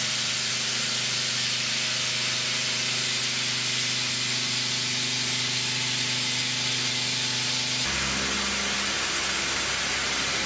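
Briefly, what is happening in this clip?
Face mill cutting SM45C carbon steel on a Hwacheon D2-5AX 5-axis machining center: a steady hiss of the cut over a steady machine hum.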